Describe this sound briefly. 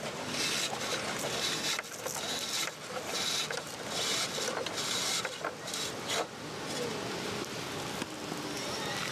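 Toy crane's steel-and-plastic clamshell scoop knocking and scraping in sand as it is worked, many small clunks and rattles over the rumble of wind on the microphone.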